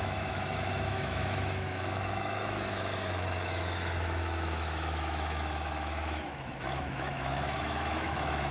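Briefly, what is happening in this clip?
Tractor diesel engine running hard under heavy load, pulling a trolley overloaded with sugarcane.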